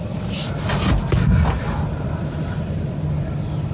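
A single sharp knock about a second in, with a little rustling around it, as things are handled under a car's dashboard, over a steady low hum.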